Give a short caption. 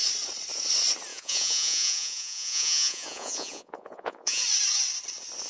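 Abrasive chop saw cutting 50×50 galvanized steel square tubing: a dense, hissy grinding noise with a strong high edge that rises and falls from cut to cut.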